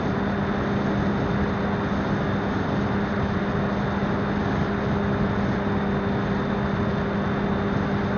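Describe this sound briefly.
Onboard audio from an RC plane in flight: a steady hum from its motor and propeller over a constant rush of air on the microphone.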